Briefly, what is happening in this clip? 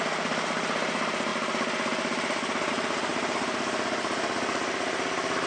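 Small single garden-tractor engine of a homemade mini Oliver tractor (converted Wheel Horse) idling steadily.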